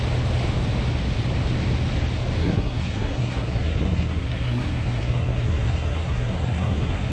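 Tug's Caterpillar marine diesel running steadily under way, a low hum under the rush and splash of the bow wave along the hull, with wind buffeting the microphone.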